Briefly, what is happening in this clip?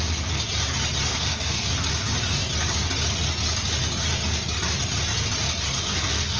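Stock Ford 460 big-block V8 idling steadily through Hedman headers and a dual 2½-inch exhaust with Thrush Welded Series mufflers.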